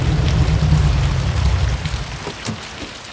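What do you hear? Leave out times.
Steady rain falling.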